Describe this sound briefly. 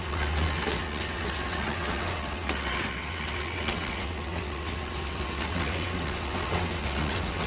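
An automated motor-rotor assembly machine, the kind that fits insulation sheaths onto rotor shafts and presses on commutators, running. Its stations give a steady low hum, with frequent sharp clicks and knocks from its cylinders and tooling.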